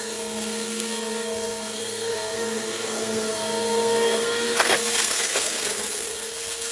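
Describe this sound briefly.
Bissell PowerForce Compact upright vacuum cleaner running steadily with a constant motor hum while sucking wood-shaving debris off carpet, with crunching and crackling as the debris goes up the nozzle.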